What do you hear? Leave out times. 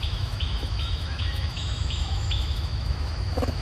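Outdoor insect chorus: a steady high-pitched drone.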